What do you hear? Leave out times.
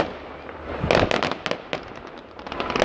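Fireworks display.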